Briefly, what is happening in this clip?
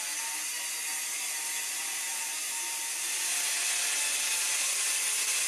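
Corded handheld electric saw cutting through 1/16-inch sheet steel along a straight line.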